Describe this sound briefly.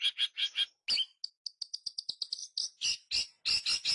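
Long-tailed shrike (pentet) singing loud, sharp, repeated notes.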